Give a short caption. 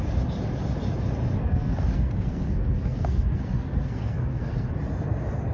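Outdoor city ambience: a steady low rumble of traffic and air, with a few faint clicks.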